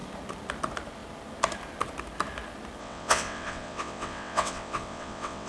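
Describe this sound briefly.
Typing on a computer keyboard: irregular, fairly quiet keystroke clicks.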